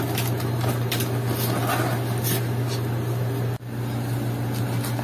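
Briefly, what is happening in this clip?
Light clicks and rustles of hands handling a wireless keyboard and mouse in their cardboard box and plastic wrap, over a steady low hum.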